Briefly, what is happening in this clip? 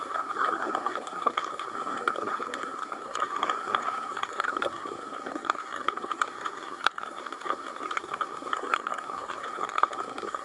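Underwater ambience picked up by a camera: a steady, dense crackling and bubbling hiss that slowly swells and fades.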